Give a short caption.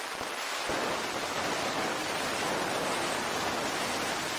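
Wind rushing and crackling over the onboard camera of a radio-controlled ducted-fan jet in flight.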